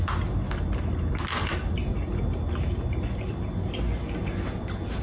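A person chewing a mouthful of soft rehydrated freeze-dried noodles and meat, with a few faint short mouth sounds, the clearest about one and a half seconds in.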